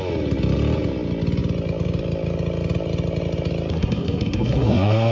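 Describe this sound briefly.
Stihl 066 chainsaw, port-matched with opened-up piston windows, running at high revs while cutting a big log.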